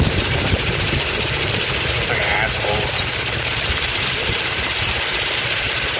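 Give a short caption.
Small motorboat's outboard motor running at speed as it crosses the anchorage, a steady drone with a pulsing high whine, over wind and water noise.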